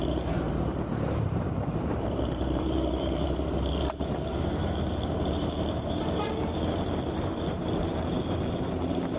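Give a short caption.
An engine running steadily under a loud, continuous rush of wind or water noise.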